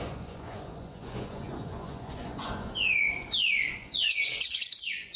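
Fischer's lovebird calling: from about halfway in, a quick run of loud, shrill chirps, each falling in pitch, which breaks off at the end.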